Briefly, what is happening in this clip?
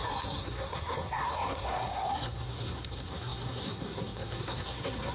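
Husky puppies eating watermelon, with faint wet chewing clicks.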